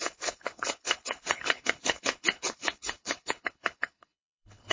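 Kitchen knife chopping onion on a wooden chopping block: quick, even strokes at about six or seven a second, stopping about four seconds in.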